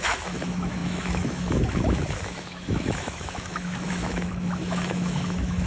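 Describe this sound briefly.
Water slapping and splashing against the hull of a Hobie Outback pedal kayak under way in light chop, with wind on the microphone.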